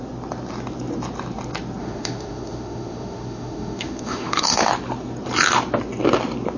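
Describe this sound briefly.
A person chewing a mouthful of food close to a clip-on microphone.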